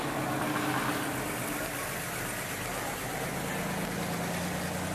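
Engine of a 1940s-style classic car running at low speed as it drives slowly past. About three and a half seconds in, a second car's lower, steady engine note takes over as the next car approaches.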